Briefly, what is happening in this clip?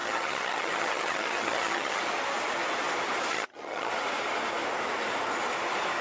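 Commuter train running.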